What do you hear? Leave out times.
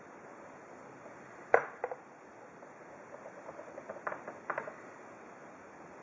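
Clinks and knocks of a stainless steel milk pitcher against a cup and a stone countertop.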